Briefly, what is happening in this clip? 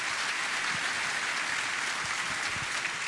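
Audience applauding steadily, a dense sustained clapping that starts as the speech breaks off.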